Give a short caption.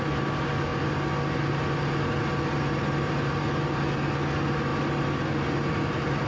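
Tractor engine running steadily at an unchanging speed, a constant low hum.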